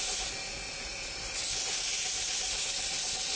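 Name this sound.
wood lathe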